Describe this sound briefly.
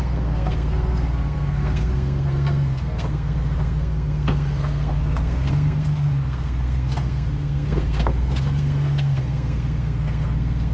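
A Jeep's engine running at low revs while it drives an off-road trail, with scattered clicks and knocks over the steady drone.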